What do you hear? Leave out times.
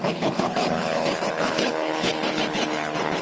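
Engine of a small aerobatic airplane trailing smoke as it passes, a loud steady drone whose pitch falls slowly, with crackle throughout.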